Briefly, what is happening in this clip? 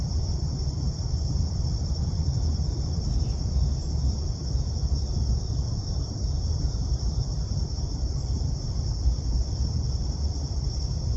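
Crickets singing in a steady chorus, one continuous high-pitched trill without pauses, over a steady low rumble.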